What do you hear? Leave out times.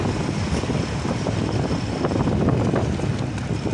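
A small motorcycle being ridden along a road: the engine runs steadily under a rush of wind buffeting the microphone.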